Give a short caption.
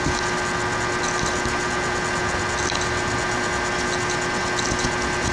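Computer keyboard typing and clicks, a few scattered keystrokes at a time with pauses between.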